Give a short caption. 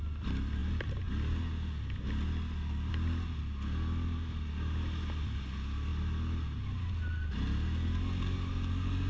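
ATV engine running as it is ridden.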